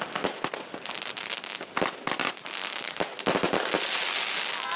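Consumer fireworks going off close by: a quick irregular series of sharp bangs, with dense crackling about a second in and again, louder, near the end.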